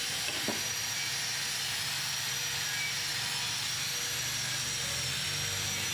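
Electric angle grinder running steadily with a high-pitched whine.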